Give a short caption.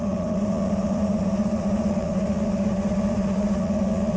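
FPV quadcopter's four brushless motors and 5-inch three-blade propellers humming at one steady pitch under even throttle.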